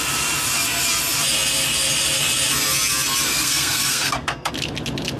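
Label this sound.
abrasion disc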